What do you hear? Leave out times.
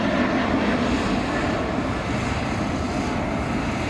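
Boeing 737 MAX 8's CFM LEAP-1B turbofans at takeoff power during the takeoff roll, liftoff and climb-out: a steady fan whine over a wide roar that drops in pitch as the jet passes.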